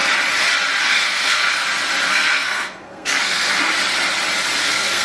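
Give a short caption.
Abrasive blast cabinet gun hissing steadily as it strips old paint and rust off a toy bulldozer's steel parts.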